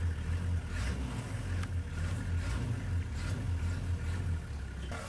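Open safari vehicle's engine running at low speed with a steady low drone, with a few short knocks and rattles scattered through it.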